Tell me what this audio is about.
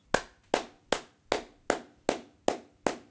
A short soft repeated slow clapping audio take